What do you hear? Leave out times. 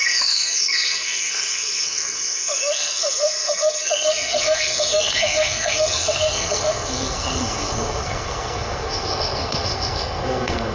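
Tropical forest chorus of many birds calling together, with repeated short notes and falling whistles, over a steady high insect hiss.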